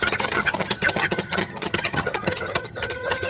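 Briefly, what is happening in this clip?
Chickens clucking and calling while they peck at feed, with wing flapping and many short pecking clicks.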